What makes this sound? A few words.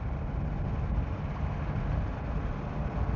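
engine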